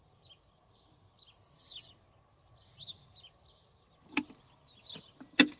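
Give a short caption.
Birds chirping over and over, with a few sharp clicks and knocks as the lure machine and its line spool are handled.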